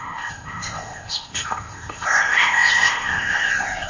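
A rooster crowing: one long call begins a little past halfway and trails off near the end, with fainter fowl calls in the first second.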